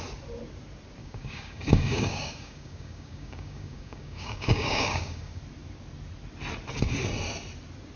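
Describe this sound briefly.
Cotton embroidery thread being drawn through cross-stitch fabric, stitch after stitch.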